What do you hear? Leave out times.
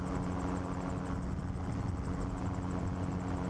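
Gyrocopter in cruising flight, heard from its open cockpit: the engine and propeller drone steadily at an even pitch, with wind noise underneath.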